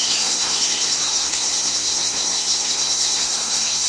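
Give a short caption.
Steady, shrill chorus of insects: a continuous high buzz with a fast, even pulse that does not let up.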